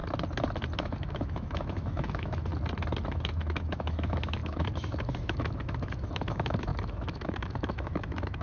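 Rolling suitcase wheels clattering over brick paving, a continuous rattle of quick small clicks over a low rumble.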